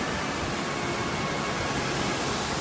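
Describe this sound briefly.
Floodwater rushing, a steady loud noise of flowing water.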